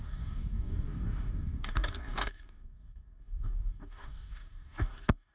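Wind rushing over an action camera's microphone while snowboarding, then about two seconds in a burst of thuds and scraping as the snowboarder falls backward into the snow. Softer sliding in the snow follows, then three sharp knocks near the end.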